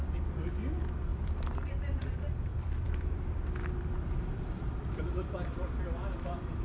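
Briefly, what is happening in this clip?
A vehicle engine idling, a steady low rumble, with faint voices in the background.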